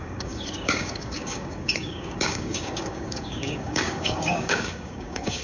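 Pickleball rally: sharp pops of paddles striking the hard plastic ball, about six hits at irregular intervals roughly a second apart.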